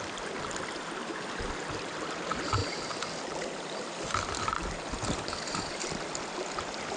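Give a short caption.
Shallow mountain stream running over rocks, a steady rush of water.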